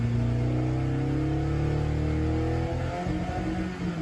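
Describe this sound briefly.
Toyota AE86's 4A-GE twin-cam inline-four breathing through a KMS original muffler, heard from inside the cabin while accelerating under load. The engine note climbs steadily as revs rise from about 3,000 to over 5,000 rpm.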